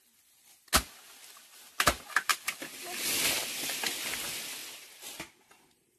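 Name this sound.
knife chopping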